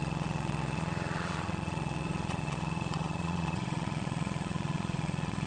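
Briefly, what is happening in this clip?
Motorcycle engine running steadily under way, heard from on board, with a faint steady high whine above the engine note.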